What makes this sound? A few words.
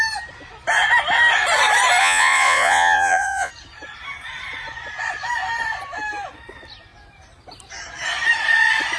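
rooster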